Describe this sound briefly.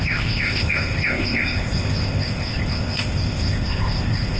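Forest insect chirring in a steady, high-pitched pulsing rhythm.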